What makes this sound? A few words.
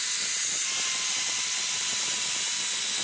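power tool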